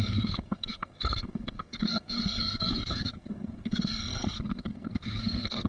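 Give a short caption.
Cordless drill spinning a wire brush against the cast-iron body of a Stanley No. 45 combination plane held in a vise, scrubbing it clean. The brushing stops and starts, with a few sharp knocks in between.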